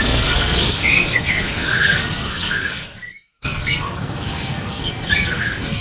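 Several birds chirping and calling over a soft outdoor hiss. The sound cuts out for about half a second a little past the middle, then resumes.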